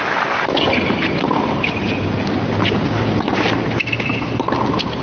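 Tennis ball being bounced and struck with rackets on a hard court: sharp knocks at irregular intervals over steady stadium background noise.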